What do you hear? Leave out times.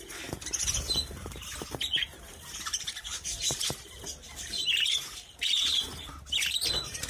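A flock of budgerigars chirping and chattering, with many short high chirps overlapping.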